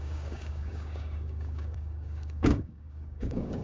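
A steady low rumble, then a van's cab door slammed shut with one loud thud a little under three seconds in.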